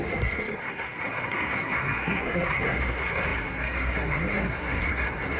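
Indistinct voices of people talking nearby, no words clear, over a steady hiss and a low steady rumble.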